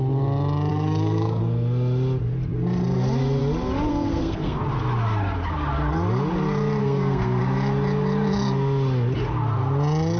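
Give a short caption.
Mazda Miata's four-cylinder engine revving up and falling back again and again through a drift, heard from inside the cabin, with the tyres sliding on wet tarmac.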